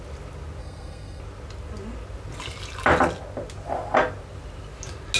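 Hot water pouring in a thin stream from a plastic measuring scoop into a glass jug of soft liquid soap paste, followed by a few knocks, the loudest about three seconds in.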